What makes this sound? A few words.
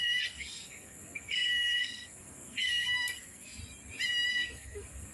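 bird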